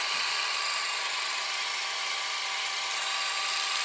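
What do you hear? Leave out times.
3D-printed peristaltic pump driven by an IKEA FIXA cordless drill's motor and planetary gearbox, running steadily at a 35% PWM duty cycle while pumping water. The recording is sped up, so it comes across as a steady, high-pitched whir.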